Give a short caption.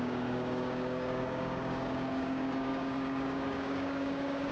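BMW E30 SpecE30 race car's straight-six engine at racing load, heard from inside the stripped cabin.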